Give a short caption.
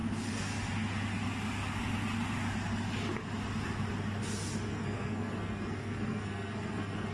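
Shrink-wrapping packaging machine (edge sealer and heat-shrink tunnel) running with a steady hum and whir.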